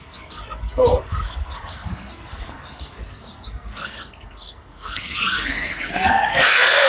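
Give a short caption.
Electric RC monster truck driven at full throttle.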